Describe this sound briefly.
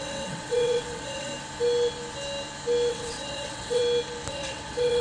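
Operating-theatre patient monitor beeping in a steady pattern.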